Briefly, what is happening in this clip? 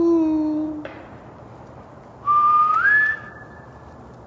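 A person's voice humming or crooning long held notes.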